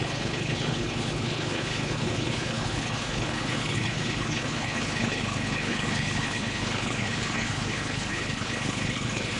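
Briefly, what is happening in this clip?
Husqvarna riding lawn mower running steadily while cutting tall rough grass and weeds.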